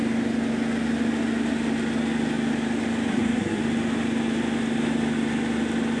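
A fishing boat's engine running steadily at an even pitch.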